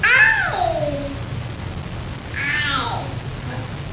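A toddler's voice giving two meow-like calls in imitation of a cat, one about a quarter-second in and a shorter one near three seconds, each rising then falling in pitch.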